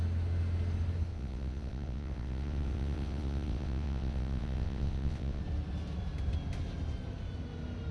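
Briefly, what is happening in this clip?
Scania bus running with a deep, steady rumble.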